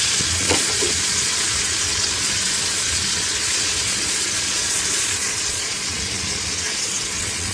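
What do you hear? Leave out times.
Marinated chicken tikka on wooden skewers sizzling steadily in hot oil in a flat pan.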